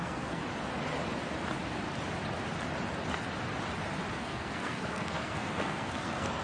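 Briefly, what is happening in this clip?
Steady, even rushing of a fast-flowing river swollen by heavy rain, with outdoor wind and rain noise mixed in.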